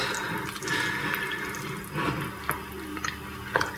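Wooden spoon stirring thick, wet fruit quark in a glass bowl: soft squelching and dripping sounds, with a few light clicks of the spoon against the bowl in the second half.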